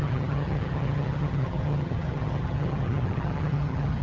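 Motorbike and scooter traffic heard from among the riders: a steady low rumble of small engines and road noise.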